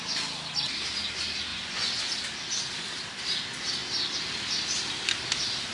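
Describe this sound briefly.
Small birds chirping repeatedly in short high calls over a steady background din with a low hum.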